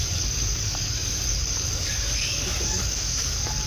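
A steady, high-pitched chorus of insects, such as crickets or cicadas, droning without a break, over a low rumble.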